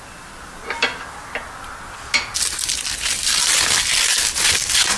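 A few light metal clicks from a screwdriver at the brake caliper, then, about two seconds in, the crinkling and tearing of the clear plastic wrapping on a set of new brake pads.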